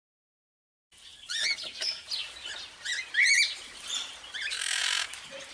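A parrot calling: a run of short chirps that glide up and down in pitch, starting about a second in, with a brief harsh screech shortly before the end.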